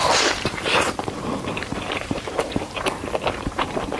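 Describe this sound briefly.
Crunchy bites into a crisp fried beef-filled flatbread (Chinese meat pie): three bursts of crackling crunch, with chewing and small mouth clicks between them.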